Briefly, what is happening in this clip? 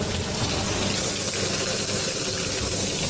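Cajun-coated walleye fillets frying in hot margarine in a pan: a steady sizzle with fine crackling throughout, as for blackened walleye.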